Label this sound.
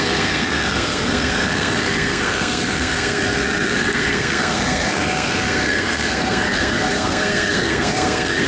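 hair clippers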